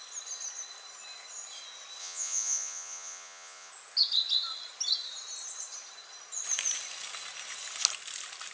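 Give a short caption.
Outdoor garden ambience.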